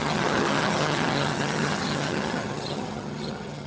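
A motor vehicle's engine running close by, coming up quickly in the first half second and then slowly fading.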